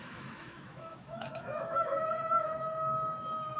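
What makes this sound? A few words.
bird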